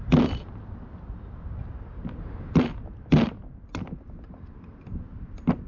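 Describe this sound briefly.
About seven sharp mallet blows, unevenly spaced, on a tool held against the piston of a VW MK3 brake caliper. The piston is seized in its bore and does not break free.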